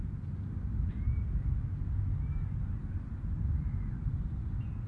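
Steady low outdoor rumble with a few faint, short high chirps.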